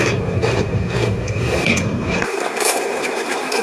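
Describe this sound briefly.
Ridged potato chips being crunched and chewed fast, many crisp irregular crunches close together, with chips rustling and scraping on a steel plate.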